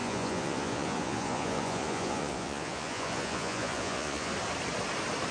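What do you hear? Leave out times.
Steady rush of a rocky mountain trout stream running through a shallow riffle.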